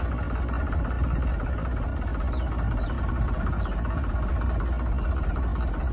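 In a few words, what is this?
tractor engine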